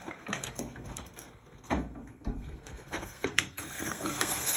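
Footsteps and phone handling noise in a small tiled bathroom: scattered clicks and knocks, a low thump about two seconds in, and a hiss that grows near the end.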